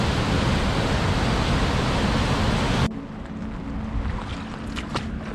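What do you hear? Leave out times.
River Nevis in spate, white water rushing and rumbling loudly and steadily over boulders in a rocky gorge.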